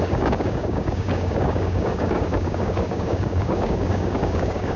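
Wind buffeting the microphone on a small aluminum fishing boat under way across a lake, over a steady low hum of its motor and the rush of water along the hull.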